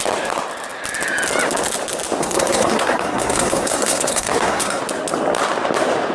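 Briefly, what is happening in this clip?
Fireworks and firecrackers going off: a dense run of sharp bangs, pops and crackles with no let-up.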